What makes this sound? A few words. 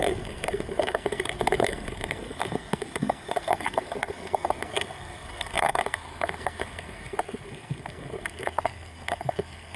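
underwater water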